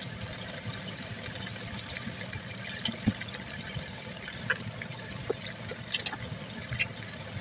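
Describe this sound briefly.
Stir-fry of minced fish, mushrooms and bell peppers bubbling and sizzling in sauce in a wok, a steady hiss. Scattered clicks of the spatula against the pan while it is stirred.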